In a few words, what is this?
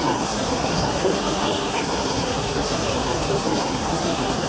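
birds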